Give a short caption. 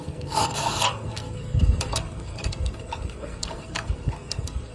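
Scattered metal clinks and knocks as a steel mounting bracket is handled, fitted and bolted onto the aluminium square tube of a Mount-N-Lock Heavy Hauler RV bumper.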